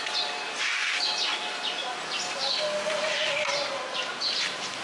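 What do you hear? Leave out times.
Small birds chirping again and again.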